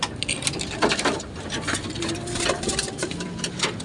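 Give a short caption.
Pigeons pecking grain from a feed bowl: a dense, irregular run of sharp clicks and ticks.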